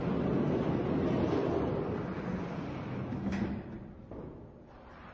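Spin Master die-cast monster trucks rolling down orange plastic race track, a steady rolling rattle that builds and then fades over about four seconds, with two sharp clicks near the end.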